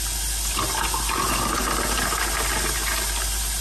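Star fruit drink poured from a glass pitcher into a tall glass of ice cubes. The pour runs steadily from about a second in until shortly before the end.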